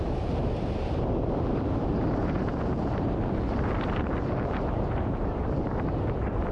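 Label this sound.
wind noise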